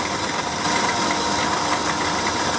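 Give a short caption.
Bench drill press running with a steady whine as its twist bit drills a hole through a plastic photo tube lid.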